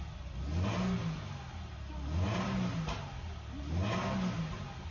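Toyota 86's 2.0-litre flat-four, fitted with an HKS exhaust manifold and muffler, blipped three times while parked, the revs rising and falling about a second and a half apart. It revs up cleanly and freely.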